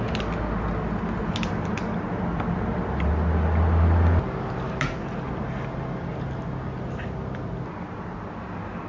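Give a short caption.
Packaging crinkling and crackling as a protein bar's foil wrapper and its cardboard box are handled and torn open.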